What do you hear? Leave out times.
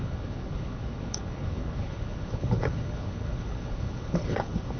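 Scattered sharp clicks and knocks of metal motor parts being handled and fitted together: the rotor, shell and end plate of a disassembled ECM condenser fan motor, worked by gloved hands.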